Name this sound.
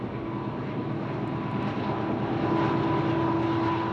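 diesel locomotive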